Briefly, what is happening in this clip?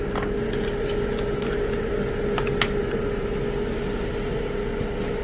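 A fan runs with a steady hum and a faint held tone, while a few light clicks and taps of tools and parts being handled on a workbench sound over it.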